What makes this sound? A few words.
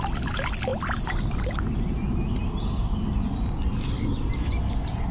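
water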